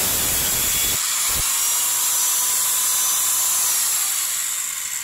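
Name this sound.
angle grinder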